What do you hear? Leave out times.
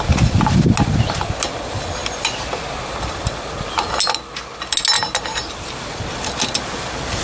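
Steel drum brake shoe, return springs and hardware being handled and fitted against the backing plate: irregular metallic clicks and clinks, a couple ringing briefly.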